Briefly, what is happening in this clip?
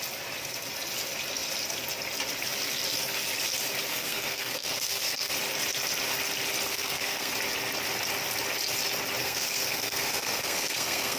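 Floured eggplant slices sizzling and crackling in shallow oil in a frying pan.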